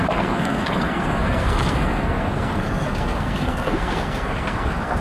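Kayak gliding forward through calm water: a steady rush of water and wind on the microphone, with a few faint knocks.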